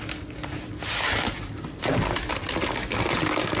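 Rolled oats pour from a bag into a plastic blender cup in a short rush about a second in. Then the oats bag crinkles and rustles in quick little clicks as it is folded shut.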